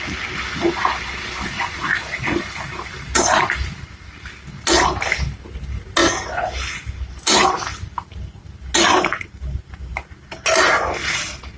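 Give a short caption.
Water added to the hot curry in a kadai sizzles.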